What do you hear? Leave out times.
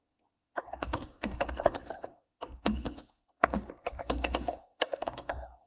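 Typing on a computer keyboard.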